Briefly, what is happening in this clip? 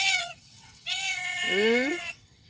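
Tabby cat meowing repeatedly: three short meows.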